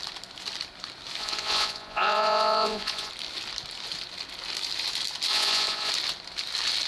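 Plastic poly mailer bag crinkling and rustling as hands rummage inside it. About one and a half seconds in, one short held vocal note, like a hum, is the loudest sound.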